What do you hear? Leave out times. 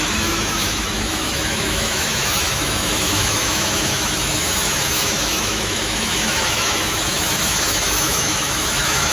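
Steady rushing-air hiss with a faint low hum from a running mug-sublimation tunnel furnace's fan motor.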